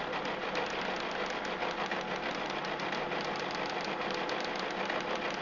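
Telex teleprinter printing an incoming message: a rapid, even clatter of the type striking the paper over a steady motor hum.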